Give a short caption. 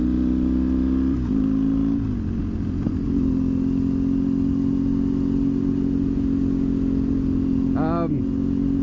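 Triumph Thruxton's parallel-twin engine under way, heard from the rider's seat.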